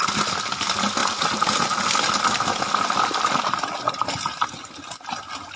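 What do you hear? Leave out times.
Water splashing and sloshing in irregular bursts.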